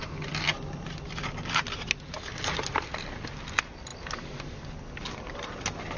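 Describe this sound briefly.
Aluminium foil crinkling and rustling as it is peeled back by hand from a box of fried chicken, with irregular sharp crackles.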